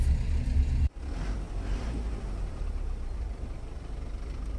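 A car's engine and road rumble, steady and low, with an abrupt break about a second in, after which the rumble continues somewhat quieter.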